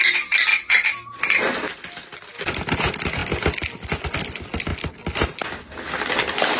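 A few sharp plastic clicks from a hand-held sunflower seed sheller being handled, then sunflower seeds rattling as they are poured from the bag into its plastic chamber.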